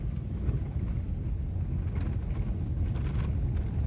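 Wind buffeting a phone's microphone outdoors: a steady low rumble with no pitched engine tone.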